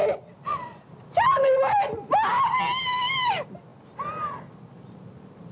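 A woman screaming and crying out in anguish: a string of high-pitched cries, the longest lasting about a second near the middle, then a last short cry a little after four seconds in.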